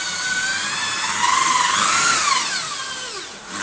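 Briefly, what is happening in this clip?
Handheld electric rotary brush scrubber whining as it spins, its pitch dipping and recovering again and again as it works the upholstery shampoo.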